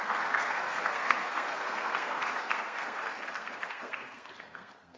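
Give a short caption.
Audience applauding.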